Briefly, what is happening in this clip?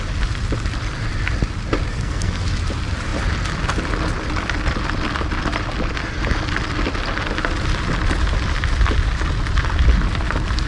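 Tyres of a rigid Raleigh Redux bicycle rolling over a gravel and pine-straw trail: a steady crunching crackle with many small clicks of stones, over a low rumble of wind on the microphone.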